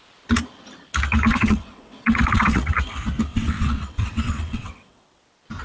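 Computer keyboard typing heard over a video-call microphone, in three bursts of rapid key clicks, the last and longest lasting nearly three seconds, with dead silence between them.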